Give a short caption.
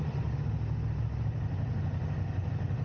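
A motor vehicle engine running steadily, a deep low hum that steps slightly down and up in pitch now and then.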